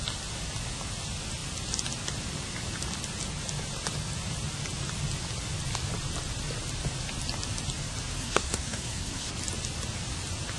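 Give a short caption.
Steady hiss with a low rumble underneath and scattered faint clicks. It is the amplified output of an underground listening device monitoring the ground for tunnel activity.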